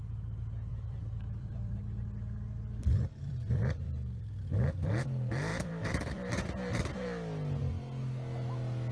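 Audi RS5 coupe's V8 engine rumbling at low speed, then revved several times in quick succession, pitch rising and falling, with sharp cracks from the exhaust between the revs. Near the end the pitch rises steadily as the car pulls away.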